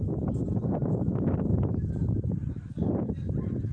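Wind buffeting the phone's microphone: a loud, gusting low rumble that rises and falls.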